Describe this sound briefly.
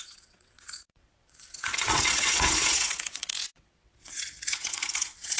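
Hard wax beads poured into a wax warmer's metal pot, rattling and clinking.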